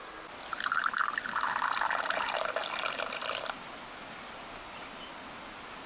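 Water being poured, splashing and trickling for about three seconds, starting about half a second in and cutting off sharply.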